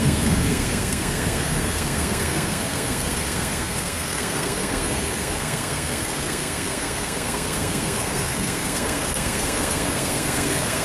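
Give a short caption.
Steady heavy thunderstorm rain falling on trees and ground.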